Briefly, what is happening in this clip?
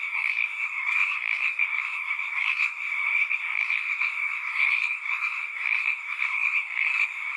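A dense chorus of frogs calling over one another without a pause.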